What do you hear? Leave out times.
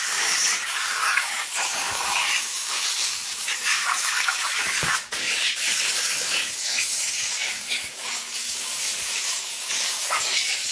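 A faint steady hum.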